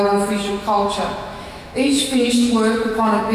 neoscenes: Talking Blak - Tony Birch - neoscenes: Talking Blak
Melbourne VIC, Australia